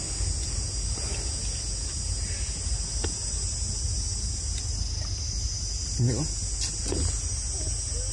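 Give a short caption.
Steady high-pitched drone of insects in the forest.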